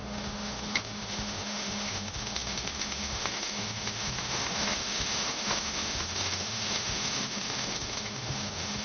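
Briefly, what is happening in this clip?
Hot oil sizzling in a small rectangular frying pan as imitation crab sticks and corn kernels fry.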